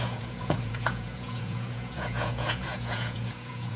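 A chef's knife cutting through raw pork ribs on a plastic cutting board: the blade knocks sharply on the board a couple of times about a second in, between quieter wet sounds of the meat being handled. A low steady hum runs underneath.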